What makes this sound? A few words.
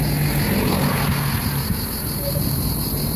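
car engine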